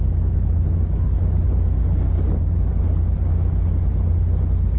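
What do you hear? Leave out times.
Motorboat engine running steadily under way, a low drone heard from aboard the boat, with wind buffeting the microphone.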